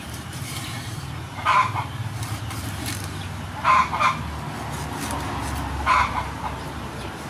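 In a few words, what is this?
chicken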